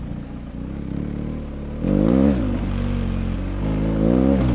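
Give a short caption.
BMW R1250GS Adventure's boxer twin through an Akrapovic exhaust, ridden off-road. The revs rise and fall with the throttle.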